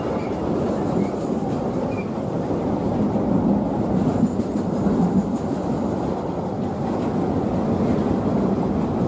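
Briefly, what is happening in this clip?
A long freight train of covered car-carrier wagons passing close at speed behind a Class 66 diesel locomotive: a steady loud rumble and clatter of wagon wheels on the rails, swelling and easing slightly as the wagons go by.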